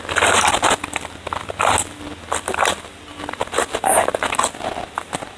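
Sticky homemade foam slime being squished and pulled between the fingers: faint, irregular crackles and squelches.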